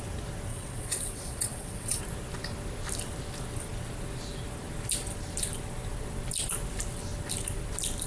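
Someone chewing a microwaved Tofurky deli slice with her mouth closed: soft, irregular wet clicks and smacks, with a few sharper ones a little past halfway.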